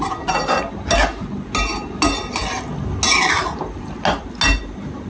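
Slotted metal spatula stirring a thick black-eyed pea curry in a metal pan: a run of short scraping strokes against the pan, about two a second, with two sharp knocks a little over halfway through.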